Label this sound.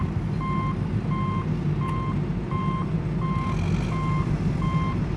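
reversing alarm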